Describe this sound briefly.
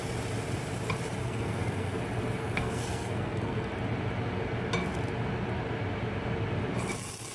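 Sliced shiitake mushrooms sizzling in oil in a nonstick pot.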